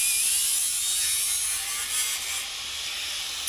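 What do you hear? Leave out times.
Corded angle grinder running against steel: a loud, steady hiss over a thin motor whine.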